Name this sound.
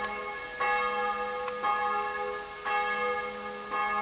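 church bell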